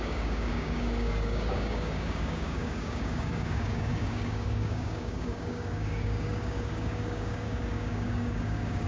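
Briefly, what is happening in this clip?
Sumitomo SH210-6 hydraulic excavator's diesel engine running steadily under working load while loading a dump truck.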